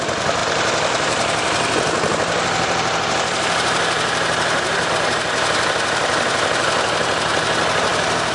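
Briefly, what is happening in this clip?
A 1949 John Deere Model B's two-cylinder engine pulls the tractor along in fourth gear, firing in rapid, even beats. It is running strongly now that its magneto timing has been set right.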